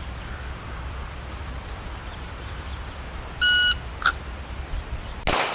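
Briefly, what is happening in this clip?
A shot-timer start beep.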